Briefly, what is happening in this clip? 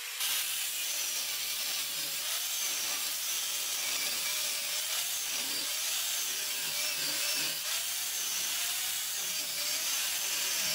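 Angle grinder with a thin cut-off disc cutting into leaf-spring steel. Its motor pitch sags and recovers again and again as the disc bites into the blade and is eased off, over a harsh hiss of the cut.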